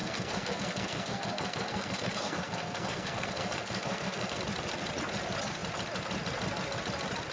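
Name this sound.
stationary engine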